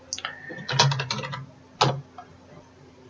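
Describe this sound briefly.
Typing on a computer keyboard: irregular runs of keystrokes with short pauses between them.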